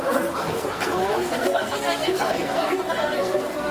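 Chatter of many people talking at once, overlapping voices with no single speaker standing out.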